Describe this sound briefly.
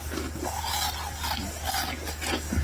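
A person chewing food close to the microphone: irregular short chewing and mouth sounds, over a steady low hum.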